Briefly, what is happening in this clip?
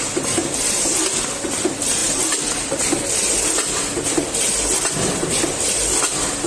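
Tin-can filling line with a multihead weigher running: steady mechanical clatter with frequent small clinks as portions of chips drop down the funnel into tin cans on the conveyor, over a steady high hiss.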